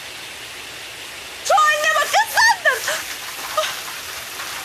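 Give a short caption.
Water spraying from a broken wall pipe in a steady hiss.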